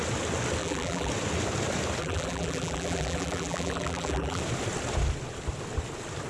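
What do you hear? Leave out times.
Mountain creek rushing and splashing over rocks close to the microphone, a steady loud whitewater rush.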